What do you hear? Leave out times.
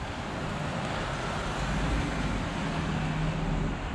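Road traffic.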